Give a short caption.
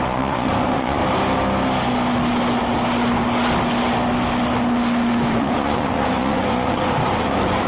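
Motorboat engine running steadily at speed while towing an inflatable ride, over the rush of water from the wake.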